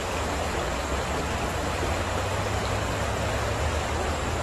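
Shallow stream rushing over rocks in a channel running off a dam: a steady, even water noise.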